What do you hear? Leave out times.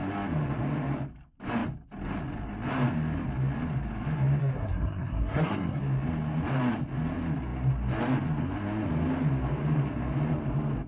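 Radio-controlled fishing boat's motor and propeller, heard from on board with water splashing over the hull: a few short throttle bursts.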